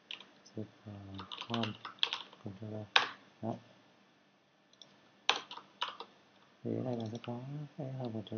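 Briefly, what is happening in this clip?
Typing on a computer keyboard: irregular short runs of key clicks, with a low voice speaking in between.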